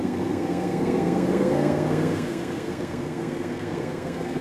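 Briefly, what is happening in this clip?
Roush 427SR V8 of a Superformance MkIII Cobra replica pulling through the gears. The engine note rises, drops sharply at an upshift.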